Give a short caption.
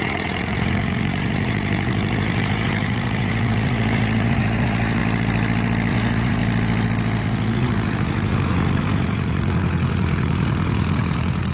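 Continental A-65 flat-four aircraft engine and propeller of a Luscombe 8A running steadily on a ground run.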